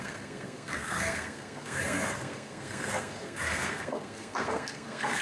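Soft rubbing and scraping of plastic Cubelets robot blocks being handled and slid on a paper-covered table, in quiet swells about once a second, with one sharp click near the end as the magnetic cubes snap together.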